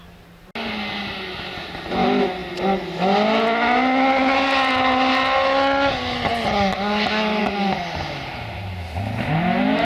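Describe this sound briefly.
Ford Escort Mk1 rally car's engine revving hard on a gravel stage, its pitch climbing and dropping with each gear change and lift. It is loudest as the car comes closest.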